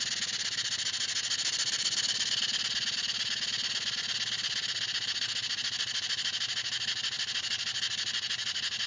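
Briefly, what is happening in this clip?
Stuart 10V model vertical steam engine running fast and steady on compressed air, its exhaust giving a rapid, even stream of chuffs. It is running really good.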